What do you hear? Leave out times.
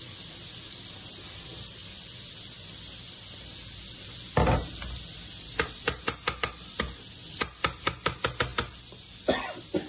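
Kitchen knife slicing a red onion on a plastic cutting board.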